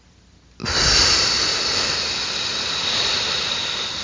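A woman's long, breathy exhale, starting suddenly about a second in and fading out slowly over about four seconds.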